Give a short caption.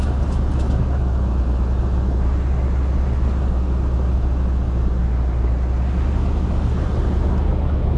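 Ram 2500 Power Wagon pickup driving slowly up a dirt track: a steady low engine drone with tyre noise over gravel, holding an even level throughout.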